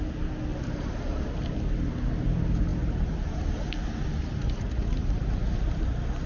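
Bicycle rolling over cobblestone paving: a steady low rumble from the tyres on the stones, with one brief high chirp about three and a half seconds in.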